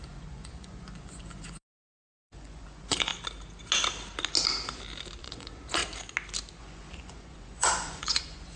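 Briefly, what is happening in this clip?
Plastic squishy toys filled with gel beads being handled over a glass bowl of slime: a string of about a dozen sharp clicks and knocks.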